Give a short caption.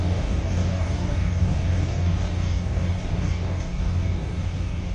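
Steady rumble of a vehicle on the move.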